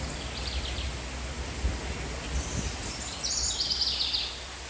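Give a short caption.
A songbird singing in the background.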